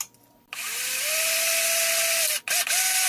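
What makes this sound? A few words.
cordless drill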